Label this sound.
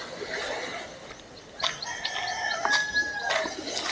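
rooster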